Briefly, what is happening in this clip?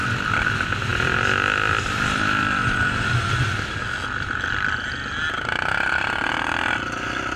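Racing motorcycles, their engines revving up and down in pitch over and over as the riders work through the throttle.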